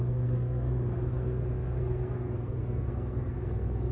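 An engine running steadily with a low, even hum that does not change in pitch or level.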